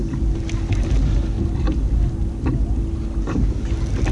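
Conventional fishing reel being cranked against a fish on the line, with a sharp click roughly every second, over low wind rumble on the microphone and a faint steady hum.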